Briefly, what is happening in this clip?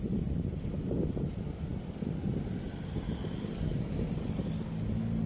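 Wind rumbling on the microphone, with tyre and road noise, while riding a bicycle along a street.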